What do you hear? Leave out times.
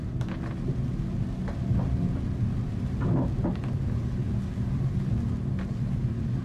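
A Siemens Avenio electric tram running along the track in rain. Its drive makes a steady low hum, and the wheels give several short knocks on the rails.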